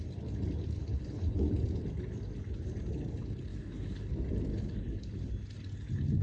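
Thunder rumbling low and rolling, swelling a couple of times and surging loudest near the end.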